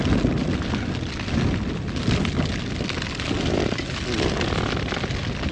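Storm wind buffeting a tent with rain on the flysheet: a rumbling noise that rises and falls in gusts.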